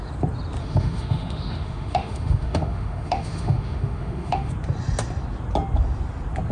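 Oak wood fire crackling: irregular sharp pops about once or twice a second over a low steady rumble.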